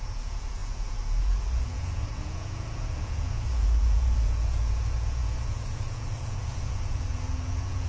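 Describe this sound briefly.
VDL Gemini double-decker bus under way, heard from inside the top deck.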